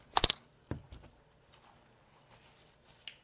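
A few sharp knocks about half a second in, the loudest in the middle, then a few faint clicks, as a plastic drinking tumbler is handled and set down on the table.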